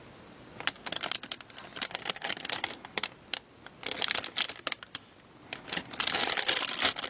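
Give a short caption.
Clear plastic bags around plastic model-kit sprues crinkling and crackling in irregular bursts as they are handled, with short pauses between handlings.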